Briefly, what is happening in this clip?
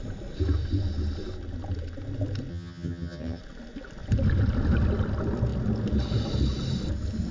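Muffled underwater noise: a low, steady rumble of moving water.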